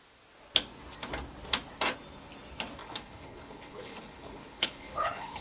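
Scattered clicks and knocks of hands working at a refrigerator's plastic water line and its fitting, starting with a sharp click about half a second in. Near the end comes a short rising call.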